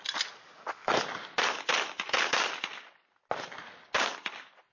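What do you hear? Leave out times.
Rifle shots fired in quick strings of one to three, many over the stretch, with short pauses between strings. Each shot cracks and leaves a short ringing tail.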